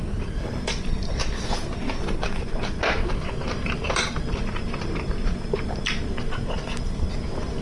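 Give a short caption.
Close-miked chewing of a mouthful of food, with irregular wet mouth clicks and smacks.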